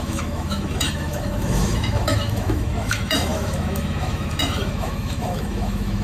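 Metal spoons scraping and clinking against glass plates of chatpat, a few sharp clinks scattered through, the loudest about three seconds in, over a steady low hum.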